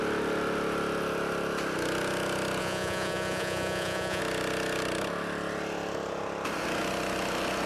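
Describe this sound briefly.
Honda 5.5 hp single-cylinder gasoline engine running steadily on a pressure washer.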